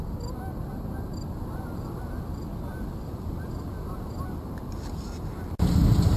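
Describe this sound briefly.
A flock of geese honking as they fly over: many short scattered calls over a steady low rumble, with a faint regular high chirping behind.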